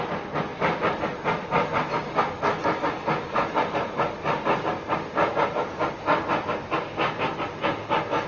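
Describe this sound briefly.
Steam exhaust of an 0-4-0T tank locomotive chuffing in quick, even beats as it pulls a train away. It fades steadily as the train moves off.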